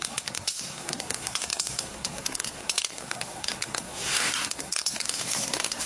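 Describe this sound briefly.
Small split-wood campfire crackling steadily, with many sharp snaps and pops throughout.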